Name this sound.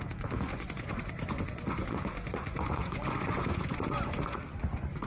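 paintball marker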